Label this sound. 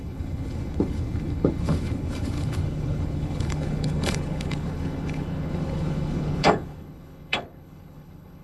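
engine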